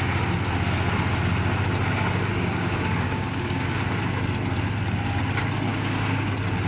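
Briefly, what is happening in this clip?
Tractor engines running steadily under load while a Papec one-row forage chopper cuts standing corn and blows the chopped corn up its spout into a wagon: a continuous mechanical din of engine, cutter and blower.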